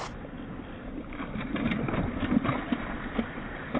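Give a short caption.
Water splashing as a hooked snook thrashes and leaps at the surface.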